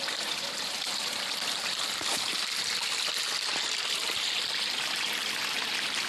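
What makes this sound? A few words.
running water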